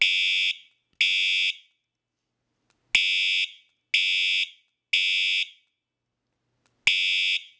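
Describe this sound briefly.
Cerberus Pyrotronics MTL-S multi-tone fire alarm horn sounding its temporal-3 horn pattern.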